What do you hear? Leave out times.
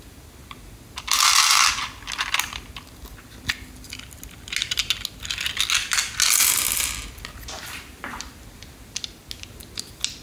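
Close-up hand sounds of slime play: sticky crackling and tearing as slime is squeezed and stretched, with scattered sharp clicks and taps.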